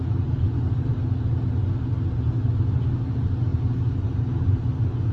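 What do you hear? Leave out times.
Steady low rumble, an even background hum that holds without change.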